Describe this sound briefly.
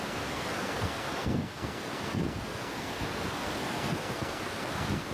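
Steady rush of creek water running over rapids.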